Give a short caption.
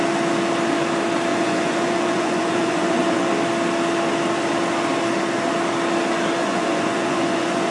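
Engine-driven fire equipment running at a steady speed: a loud, even drone with a constant hum in it.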